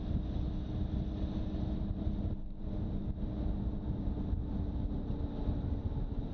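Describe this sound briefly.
Motorcycle engine running at a steady cruise, heard from on board with wind rushing over the microphone. Its note drifts gently up and down with the speed.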